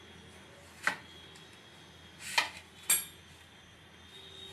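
Ceramic plate and crockery knocking three times while raw chicken pieces are pressed and turned in flour on the plate by hand: one sharp knock about a second in, then two more close together a little past halfway.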